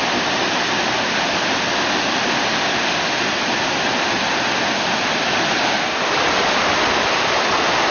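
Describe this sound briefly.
Waterfall's rushing water, a loud steady wash of noise.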